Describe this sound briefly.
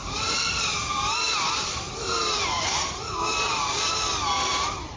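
FPV racing quadcopter's motors and propellers whining.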